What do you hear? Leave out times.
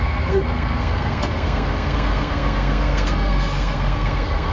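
Euclid rock truck's diesel engine heard from the cab on a ride, running steadily.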